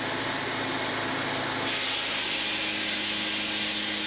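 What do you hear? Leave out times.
Sawmill running: the saw and carriage at work on a log, a steady machine noise with a harsher, higher sawing sound swelling in stretches.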